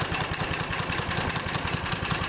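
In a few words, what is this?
go kart engine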